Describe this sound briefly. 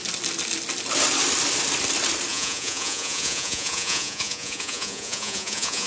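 Bagless upright vacuum cleaner running on carpet, its motor a steady tone under a dense rattling clatter of small hard flakes being sucked up through the nozzle into the bin.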